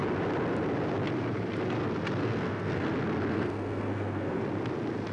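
Propeller aircraft's piston engine running steadily, a constant low drone under heavy noise, heard through a hissy 1940s newsreel soundtrack.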